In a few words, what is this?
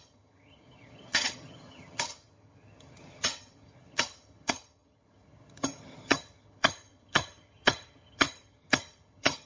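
hammer on anvil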